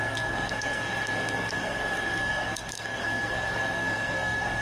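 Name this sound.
gun parts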